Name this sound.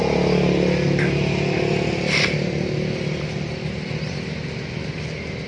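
vehicle engine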